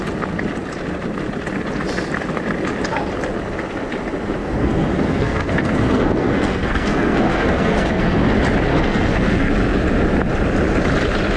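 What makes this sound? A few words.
e-bike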